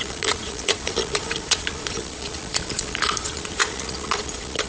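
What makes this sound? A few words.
chewing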